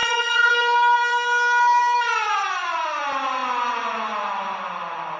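Emergency vehicle siren holding one steady pitch for about two and a half seconds, then winding down in a long, slow fall in pitch, cut off suddenly just before the end.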